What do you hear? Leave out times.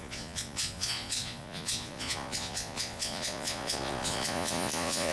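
Hand hammer striking a metal chisel to cut letters into a block of Saint-Maximin limestone.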